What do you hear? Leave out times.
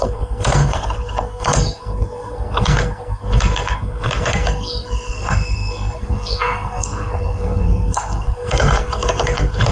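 Typing on a computer keyboard: irregular short bursts of keystrokes with pauses between, over a faint steady hum.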